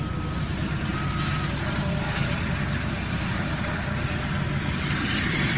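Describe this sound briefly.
Diesel engine of a land-clearing loader running steadily.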